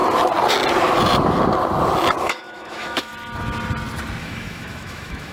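Longboard's soft wheels rolling on concrete close by: a loud steady rolling noise with two sharp clacks about two seconds in. The rolling then drops off to a quieter, more distant rumble with one more clack.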